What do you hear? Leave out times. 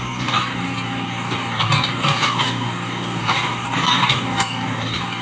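Komatsu PC75UU mini excavator's diesel engine running under working load, its note rising and falling as the arm and bucket move. Repeated knocks and clanks come through the whole stretch as the bucket works the soil.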